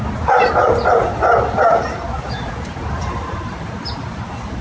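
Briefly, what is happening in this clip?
German shepherd barking.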